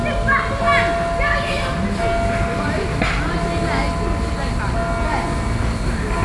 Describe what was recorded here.
Distant bells from the cathedral just across the river and noisy children on bikes. Recorded with a Mix Pre 3 and 2 beyer lavaliers.